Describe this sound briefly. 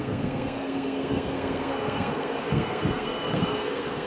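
Boeing 737-8 MAX airliner idling on the ground.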